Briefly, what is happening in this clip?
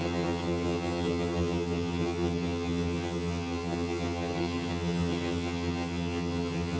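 Passenger train running along the track, heard from aboard a moving carriage: a steady loud rumble with irregular wheel clatter over the rails.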